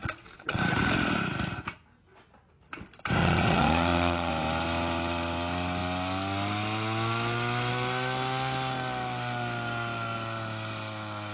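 Echo two-stroke brush cutter engine pull-started: the first pull is a short burst that doesn't keep running, and it catches on a second pull about two and a half seconds in. It then runs steadily at low speed for about eight seconds before being shut off, its pitch sliding down as it winds to a stop near the end.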